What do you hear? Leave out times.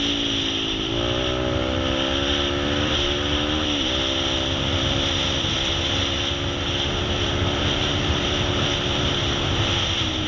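Yamaha TTR-125 dirt bike's four-stroke single with an FMF exhaust, ridden with the revs rising and falling through throttle and gear changes.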